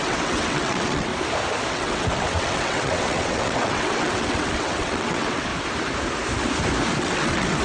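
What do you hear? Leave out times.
Steady wash of sea surf, with wind buffeting the microphone.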